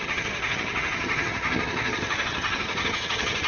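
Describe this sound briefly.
Model train running on the layout track.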